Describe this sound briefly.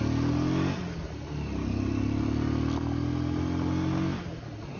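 Bajaj Pulsar 150's single-cylinder engine running with its air filter removed while riding. The engine note rises and falls as the throttle is opened and shut, with several quieter stretches of throttle off between louder pulls.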